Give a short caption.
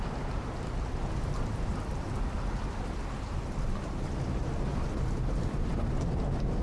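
Steady heavy rain.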